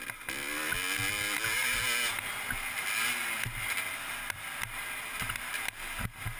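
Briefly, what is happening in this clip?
Dirt bike engine ridden hard around a motocross track, its pitch climbing and dropping again and again as the rider accelerates and shifts, heard through a helmet-mounted camera along with frequent knocks from the bumps.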